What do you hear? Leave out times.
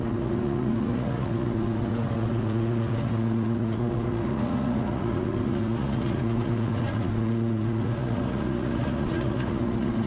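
Lawn mower engine running loudly and steadily at a constant pitch under mowing load.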